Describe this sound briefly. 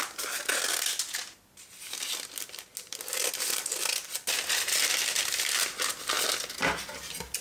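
Plastic wrap and baking paper crinkling and rustling as they are handled, in irregular crackly strokes throughout.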